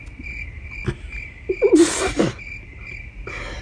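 A thin, high-pitched chirp pulsing several times a second throughout, under a short hum and a breathy exhale about two seconds in, with a softer breath near the end.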